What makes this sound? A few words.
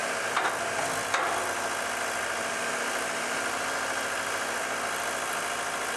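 skid steer engine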